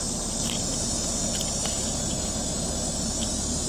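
Steady high-pitched insect chorus over a low, even hum from the idling 3.0-litre straight-six of a 2006 BMW Z4 3.0i, with a few faint clicks.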